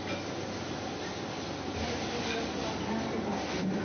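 Light knocks and clinks of dishes and cutlery as rice is served onto a plate and a spoon is taken from a cutlery tray, with a single louder knock just before the end, over faint voices in the room.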